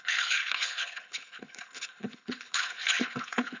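A drum roll tapped out by hand on a surface: short knocks that speed up toward the end. Earlier, the recording device rubs against clothing twice.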